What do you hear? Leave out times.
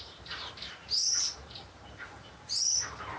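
Birds calling in trees.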